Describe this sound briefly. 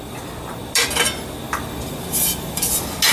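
Irregular light metallic clinks and scrapes, about half a dozen, as a bolt on a bead roller is tightened down with a hand tool.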